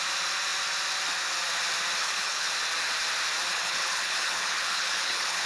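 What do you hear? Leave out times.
Quadcopter motors and propellers heard up close: a steady whirring whine with a rush of prop wash, its pitch wavering slightly up and down as the motors change speed in flight.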